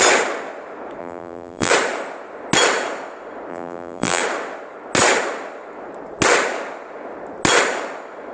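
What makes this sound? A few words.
pistol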